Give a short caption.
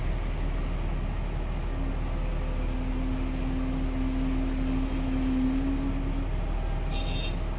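Heavy diesel engines of a Volvo EC950E crawler excavator and a 200-tonne Belaz haul truck running steadily.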